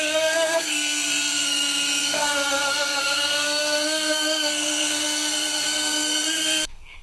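Air-powered dual-action sander running on a plastic headlight lens with 1000-grit paper: a steady whine that shifts pitch twice, then cuts off suddenly near the end.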